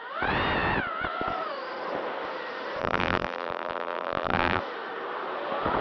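Motors and propellers of a 250-size quadcopter whining, the pitch rising and falling with the throttle, with sharp climbs about two and a half and about four seconds in and another climb near the end. Gusts of wind rumble across the onboard microphone.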